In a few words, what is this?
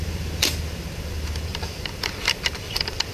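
airsoft rifle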